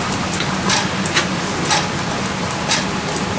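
A thin paintbrush being tapped to flick watercolour splatters onto card: about six light, irregularly spaced ticks over a faint steady hum.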